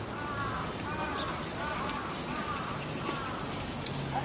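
Steady, high-pitched insect drone, with a string of about six short calls that rise and fall in pitch over the first three seconds and one brief higher call near the end.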